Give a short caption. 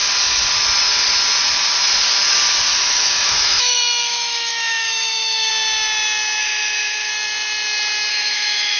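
Electric woodworking power tools working wooden table legs: a motor whine that rises in pitch as it comes up to speed several times, with abrupt changes between runs.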